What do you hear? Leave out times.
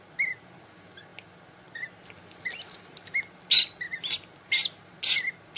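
Hatching duckling peeping.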